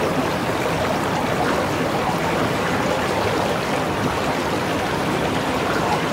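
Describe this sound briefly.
Shallow brook babbling over gravel and cobbles: a steady rush of running water.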